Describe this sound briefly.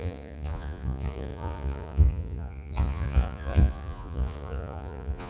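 Badminton rackets striking a shuttlecock during a doubles rally, a scatter of sharp smacks that echo in a large indoor hall, over the steady hum of the hall and people's voices.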